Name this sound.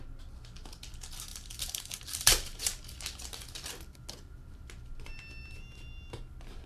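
card pack wrapper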